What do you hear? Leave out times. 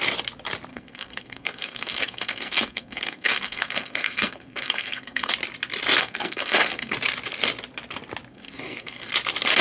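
Cellophane wrappers of Prizm football-card cello fat packs being torn open and crinkled, a run of irregular crackling and rustling with short pauses.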